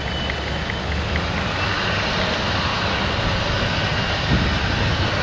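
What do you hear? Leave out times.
Challenger MT775E rubber-tracked tractor working under load, pulling a 10-furrow plough through stubble: a steady engine and machinery rumble that grows louder as the tractor comes closer.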